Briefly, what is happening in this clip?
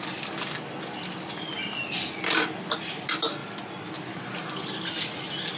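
Kitchen handling sounds: a steel pot clinking and knocking on the counter and stove.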